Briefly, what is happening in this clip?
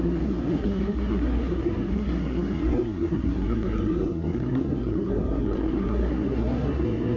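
BMW S1000RR's inline-four engine idling steadily.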